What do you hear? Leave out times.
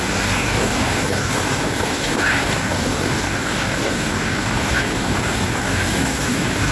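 Heavy truck's engine running steadily under load as the truck pushes through water and ice slush on a frozen river.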